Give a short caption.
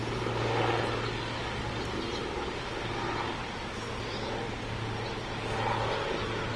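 Steady low hum of outdoor city ambience, traffic and building machinery.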